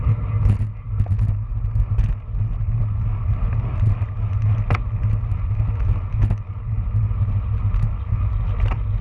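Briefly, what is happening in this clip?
Wind rushing over the microphone of a handlebar-mounted camera on a road bike at racing speed: a loud, steady rumble, with frequent small clicks and rattles from the bike and camera mount over the road.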